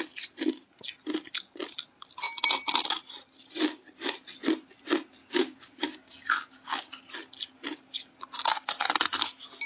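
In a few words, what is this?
ice chewing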